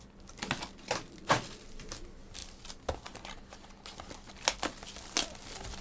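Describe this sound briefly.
Clear plastic shrink-wrap being torn and peeled off a cardboard trading-card hobby box, crinkling in irregular crackles.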